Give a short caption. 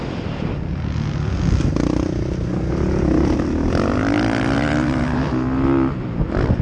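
Motocross dirt bike engine racing, its pitch repeatedly rising under throttle and dropping off as the rider shifts and backs off through corners and jumps.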